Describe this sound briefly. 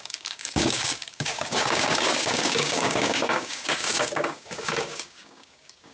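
Cellophane-wrapped craft packages and cardboard boxes crinkling and rustling as they are handled.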